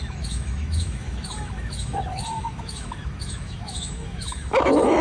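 Chickens calling: high, short peeps repeating about twice a second with softer, wavering clucks under them, and one louder, harsher call near the end.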